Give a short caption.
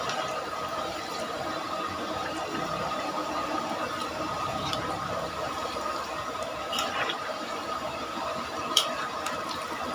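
Chicken pieces deep-frying in a large wok of hot oil, a steady bubbling sizzle. A few sharp metal clicks from the wire skimmer against the wok.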